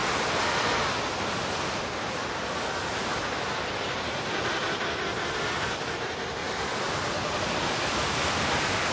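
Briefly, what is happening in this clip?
Blizzard wind blowing hard over the ice: a dense, steady rushing noise that swells and eases a little.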